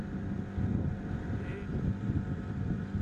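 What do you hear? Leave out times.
Motorboat engine running steadily with the boat under way: an even drone over the rush of water.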